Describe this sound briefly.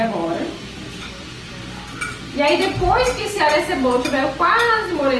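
A metal spoon scraping chopped onion and garlic off a plate into a pot of hot oil.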